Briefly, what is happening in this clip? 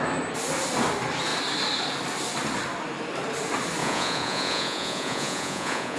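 Automatic textile screen-printing machine running, a steady mechanical clatter and hum.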